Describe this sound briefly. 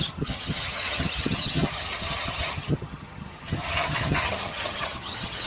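Small sumo robot's electric gear motors whining as it drives and turns, cutting out and starting again several times, with knocks and scraping from its plow blade pushing snow across the paving tiles.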